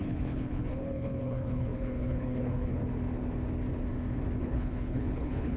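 ATV engine running at a steady speed while the quad is driven across sand, its drone holding an even pitch throughout.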